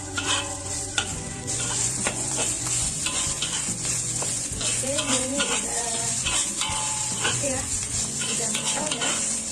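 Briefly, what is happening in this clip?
Fried rice sizzling in a wok as a metal spatula stirs and tosses it, with a steady frying hiss and frequent clicks and scrapes of the spatula against the wok.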